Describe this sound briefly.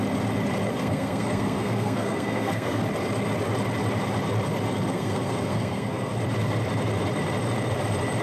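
Rail-mounted golf cart running steadily along railway track, a constant low motor hum mixed with the noise of its wheels rolling on the rails and a few faint clicks.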